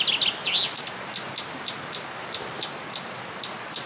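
Small songbird singing: a fast trill that falls in pitch and ends within the first second, followed by a run of short, sharp, high chirps at about three a second.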